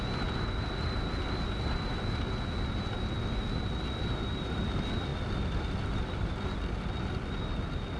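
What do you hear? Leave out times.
Wind rushing over a GoPro Hero3+ microphone as a track bike is ridden at race speed around a velodrome. It makes a loud, steady rushing noise.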